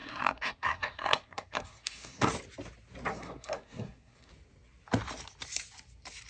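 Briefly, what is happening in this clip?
Paper being handled and shuffled on a craft table.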